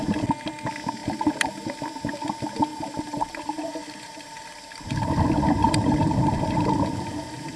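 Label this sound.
underwater surge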